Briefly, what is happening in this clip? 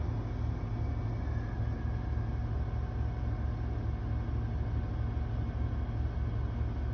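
Truck-mounted crane's diesel engine running steadily under load while hoisting a steel truss, a constant low hum.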